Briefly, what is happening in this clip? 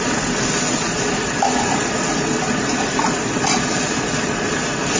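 Chopped onion and garlic sizzling steadily in hot oil in a non-stick wok, with a spatula scraping and clicking against the pan now and then as it stirs.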